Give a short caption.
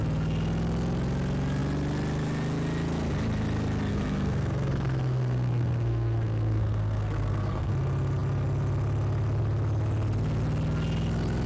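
Stock car's V8 engine running hard at speed, heard from inside the cockpit.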